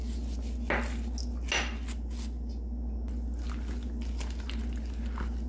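Cubes of radish being tossed by a gloved hand in thick, wet chili-paste seasoning in a stainless steel bowl: soft squishing and clacking, with two sharp knocks against the bowl about one and two seconds in.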